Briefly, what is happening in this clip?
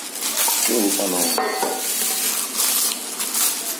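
Plastic wrapping and a plastic bag crinkling and rustling as they are handled and pulled out of an electric pressure cooker's inner pot, with light clatter of things knocking against the pot.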